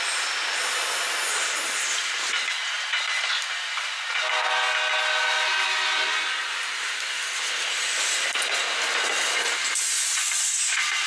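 MBTA commuter rail coaches rolling past at a grade crossing: steady wheel-on-rail noise with the clickety-clack of wheels over rail joints. A steady pitched tone sounds for about two seconds near the middle, and a brief hiss comes about ten seconds in.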